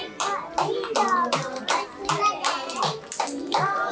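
Hand clapping, a quick uneven run of sharp claps, mixed with young children's high voices calling out.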